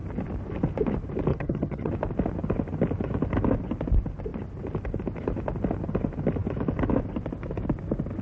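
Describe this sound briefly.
Horse galloping: fast, rhythmic hoofbeats on open ground, dull and muffled on an old film soundtrack.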